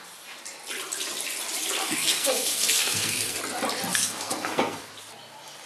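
Tap water running into a washbasin and splashing over hands being washed, starting about half a second in and stopping about four and a half seconds in.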